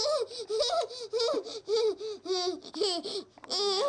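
A young girl laughing close to the microphone in a string of short, high-pitched bursts.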